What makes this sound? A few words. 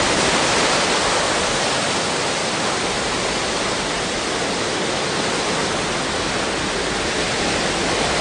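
rushing noise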